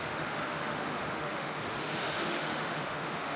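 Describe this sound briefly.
Steady wind and sea noise: a constant rushing hiss with no distinct events.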